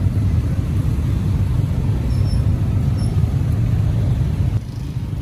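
Steady low rumble of busy street traffic, motorbikes and cars, which drops a little about four and a half seconds in.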